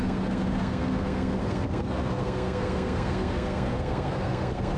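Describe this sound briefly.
Sea-Doo GTR 230 personal watercraft running at speed.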